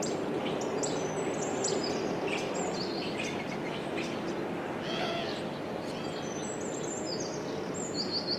Birds and ambience near the harbour of Port Ellen in the morning. You can hear some sounds coming from the cars approaching the harbour.
Recorded with Sound Devices MixPre-6 mkII and a pair of LOM Uši Pro microphones.
Alba / Scotland, United Kingdom, 7 May 2022